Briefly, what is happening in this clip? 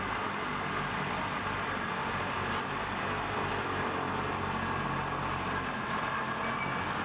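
Road-rail excavator's engine and its hydraulic track-tamping head running steadily in the ballast, a loud, dense machine noise.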